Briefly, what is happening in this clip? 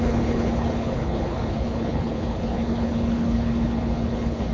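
Steady low mechanical hum with a faint steady tone over it, holding level throughout.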